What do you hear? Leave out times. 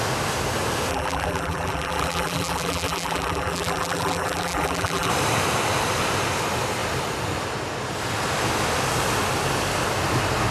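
Sea waves washing onto a beach.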